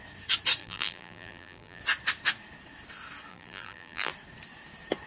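Short puffs of carburetor cleaner shot from an aerosol can through its thin red extension straw into the passages of a Honda Vario 110 carburetor: three quick puffs about half a second in, three more about a second and a half later, then one louder puff and two fainter ones near the end.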